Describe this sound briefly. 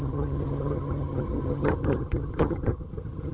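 Steady wind and road rumble on the microphone of a camera riding on a moving bicycle.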